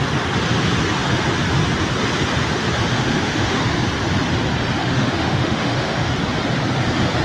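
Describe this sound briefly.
Steady white noise played as a sleep sound.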